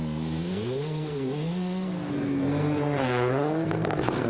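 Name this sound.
rally car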